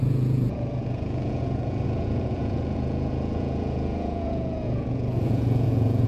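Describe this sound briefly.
Honda Rancher 420 ATV's single-cylinder engine running steadily as it is ridden up a dirt trail, a loud, even drone heard from the rider's seat.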